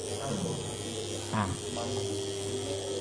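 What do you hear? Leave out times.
Tattoo machine running with a steady electric buzz as the needle works on practice skin.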